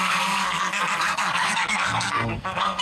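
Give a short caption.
A flock of white domestic geese honking loudly together, clamouring as feed is poured for them.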